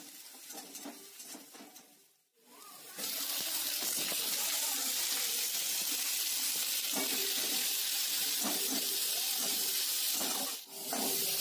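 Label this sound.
frying food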